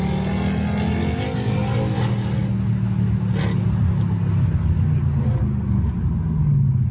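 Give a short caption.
Mercedes C-Class sedan engine heard from inside the cabin, running at a steady cruise with light throttle changes and growing a little louder.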